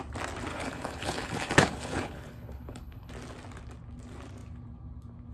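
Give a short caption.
Plastic poly mailer bag crinkling loudly as it is torn open by hand.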